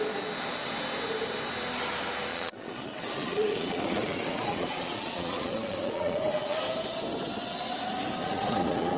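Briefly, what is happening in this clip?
JR Kyushu 883 series electric express train pulling away: the traction motors give a whine that climbs in pitch in long rising sweeps as the train accelerates, over a steady rumble of wheels on rail.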